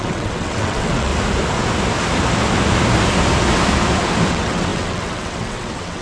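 Sea surf breaking on a sandy beach. The rush of a wave swells to a peak about three seconds in, then fades as the foam washes up the sand.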